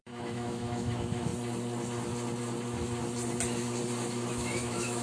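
Steady electrical hum, a mains-type buzz made of several steady tones. The sound cuts out briefly about a quarter second in.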